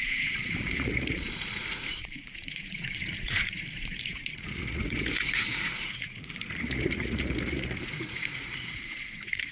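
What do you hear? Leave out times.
Scuba diver breathing through a regulator underwater.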